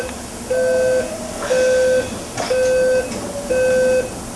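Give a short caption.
Alarm clock beeping.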